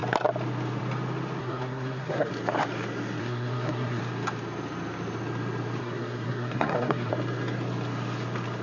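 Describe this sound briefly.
A car tyre rolling slowly over plastic objects on asphalt and crushing them, with scattered crackling and several sharp cracks as the plastic gives way. Under it runs the low, steady hum of the car's engine.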